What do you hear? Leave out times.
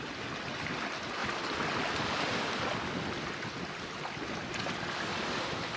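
Wind buffeting the microphone over a steady wash of harbour water noise, rising and falling in strength.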